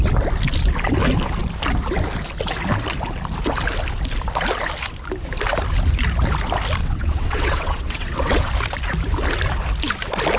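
Double-bladed kayak paddle strokes: the blades dip and pull through river water, splashing and dripping stroke after stroke, over a steady low rumble.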